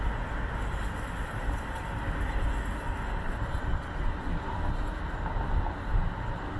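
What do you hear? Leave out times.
A low, steady rumble of city traffic noise.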